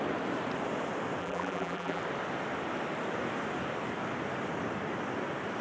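Steady rushing noise of shallow seawater lapping around pier pilings, with some wind on the microphone.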